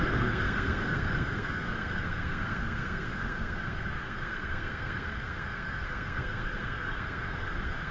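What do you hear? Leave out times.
Steady rush of wind and road noise picked up by a GoPro mounted on a moving bike, with a constant higher hiss over a low rumble and little change throughout.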